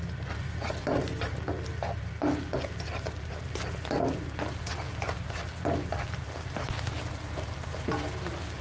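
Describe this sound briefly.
Slotted spatula repeatedly scraping and tapping against a non-stick wok as two eggs are scrambled in a little hot oil, with a light sizzle of the frying egg.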